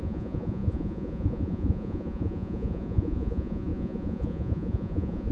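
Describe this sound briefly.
Airbus A320-216 cabin noise on final approach: the steady rumble of its CFM56 engines and the airflow, heard from a window seat over the wing. A faint steady high whine runs above it.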